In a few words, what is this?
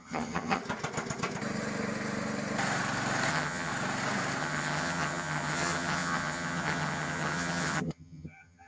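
forage chopper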